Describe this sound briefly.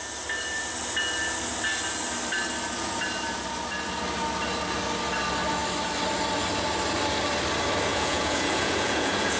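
Diesel-hauled freight train passing.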